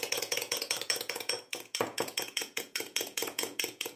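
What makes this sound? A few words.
fork in bowl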